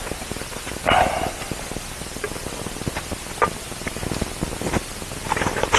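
Scattered knocks and clicks of camp cooking gear being handled, the loudest a sharp clink about a second in with a short ring, and a cluster of small knocks near the end.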